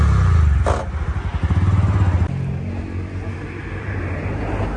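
An engine running with a pulsing low rumble, loudest at first, and one sharp knock just under a second in.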